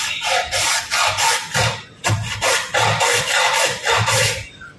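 Rhythmic rasping strokes of a hand tool worked back and forth, about two a second, stopping about four and a half seconds in.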